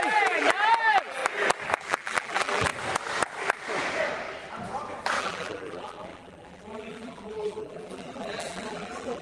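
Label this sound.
referee whistle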